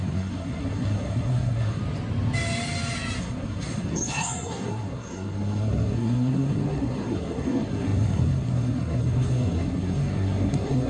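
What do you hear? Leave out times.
Busy street traffic: motorbike and car engines passing close by, several rising in pitch as they pull away and accelerate.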